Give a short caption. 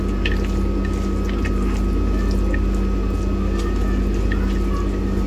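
Red spatula stirring a sticky chicken, vegetable and shredded mozzarella filling in a ceramic bowl: faint soft scraping and squishing with a few light ticks, over a steady background hum.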